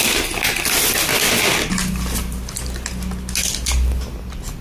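Plastic snack packets crinkling and rustling as they are handled. The rustle is densest in the first two seconds, then thins to a few scattered crackles.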